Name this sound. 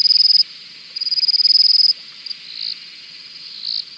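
animal call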